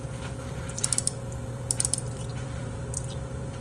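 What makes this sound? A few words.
computer mouse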